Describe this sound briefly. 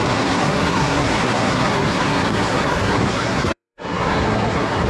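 Steady rushing of a river's water running under a footbridge.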